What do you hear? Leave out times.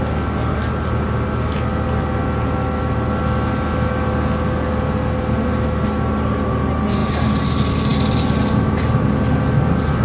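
Diesel engines of the car ferry MV Queen of Cumberland running steadily at the berth: an even, low drone with several steady tones.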